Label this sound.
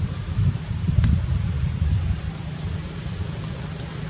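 vehicle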